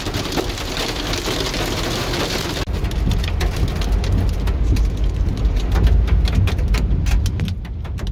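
Heavy rain drumming on a car's windshield and roof, heard from inside the moving car: a dense hiss of many separate drop hits. About two and a half seconds in, the hiss thins and a low rumble from the car comes up underneath.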